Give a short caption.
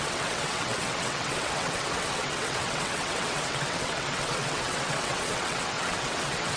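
Small waterfall spilling in thin streams over a rock ledge into a pool: a steady, even rush of falling and splashing water.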